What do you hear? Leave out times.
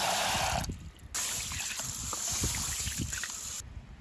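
Water splashing and sloshing in a stainless-steel bowl as small dried cowpeas are poured in and washed by hand.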